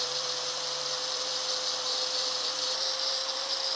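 Electric angle grinder running with its abrasive disc grinding down a small steel bracket: a steady whine over a dense grinding hiss.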